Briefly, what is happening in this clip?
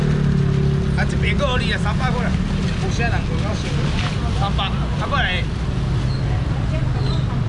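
Street-market background: a steady low engine rumble under scattered talking voices from the crowd.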